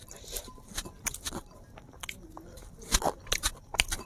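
A person eating river snails with rice: chewing, with an irregular run of short sharp clicks and smacks, loudest a little past the middle.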